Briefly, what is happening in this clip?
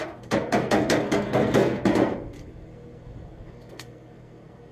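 Arc welder tack welding a small sheet-steel patch into a rust hole in a truck tailgate.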